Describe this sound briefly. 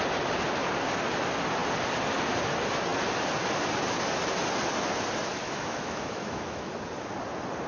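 Ocean surf breaking on a beach.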